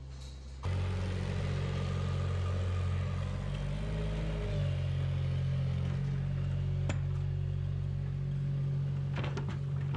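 Engine of a small articulated farm loader running steadily as it tows a metal cart, starting abruptly about half a second in. The pitch dips and rises about three to four seconds in, and a few sharp knocks come later.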